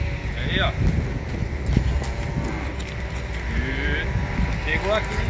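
Weaned calves bawling, a few separate calls a second or so apart.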